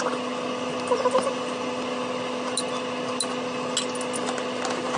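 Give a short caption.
Steady electric hum of a kitchen appliance running.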